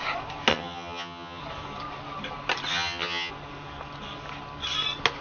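Spoons and forks clinking and scraping against ceramic plates and a serving dish during a meal: a handful of sharp, irregular clicks with a couple of short scrapes, over a faint steady hum.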